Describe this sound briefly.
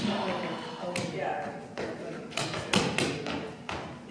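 Juggling balls dropping and bouncing on a hard stage floor: about six irregular thuds with a short echo in a large hall. Quiet voices between the thuds.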